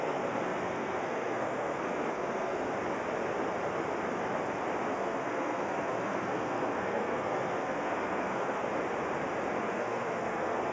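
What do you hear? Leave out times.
Shallow rocky river running over boulders.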